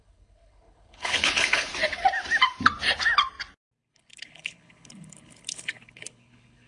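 A loud, wavering vocal sound lasting about two and a half seconds, its pitch rising and falling. After a brief silence, a kitchen faucet runs a thin trickle of water, with small drips and splashes.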